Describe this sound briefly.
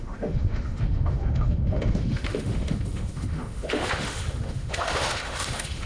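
Wind rumbling on the microphone aboard a bass boat, with water lapping at the hull and scattered knocks on the deck.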